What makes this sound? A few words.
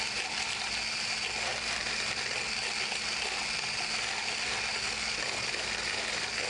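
electric whisk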